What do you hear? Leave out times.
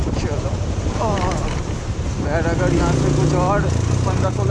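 Motorcycle engine running steadily under way on a riding road, its pitch and level shifting a few times. A voice comes and goes over it in short patches.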